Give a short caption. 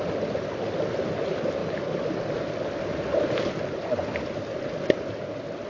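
Clear, shallow mountain stream running over rocks and a low rock ledge.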